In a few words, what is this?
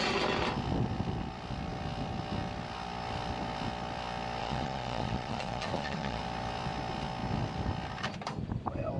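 condenser unit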